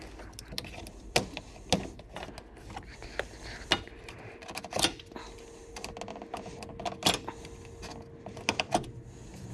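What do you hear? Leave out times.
Razor-blade knife cutting through a car's plastic underbody cover: irregular small clicks, snaps and scrapes as the blade works through the plastic, over a faint steady hum.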